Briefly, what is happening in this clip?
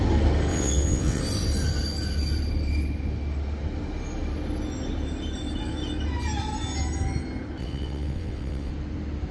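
Northern diesel multiple unit running past along the platform.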